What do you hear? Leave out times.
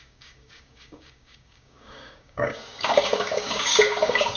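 Double-edge safety razor scraping through lathered stubble on the neck, a steady run of faint, rapid scratchy strokes.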